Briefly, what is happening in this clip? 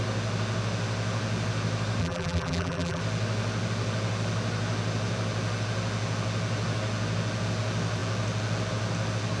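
Arc welding: a steady buzzing hum with hiss from the welder and arc.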